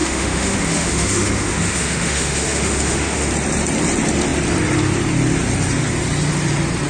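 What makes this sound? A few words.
garden hose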